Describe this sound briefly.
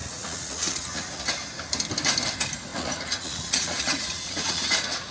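Passenger coaches of a departing express train rolling past, a steady rumble with wheels clicking and clattering over the rail joints.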